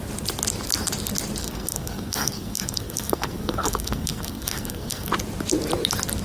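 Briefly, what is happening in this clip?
Chihuahua licking and smacking at the tip of a feeding syringe as liquid food is squeezed into her mouth.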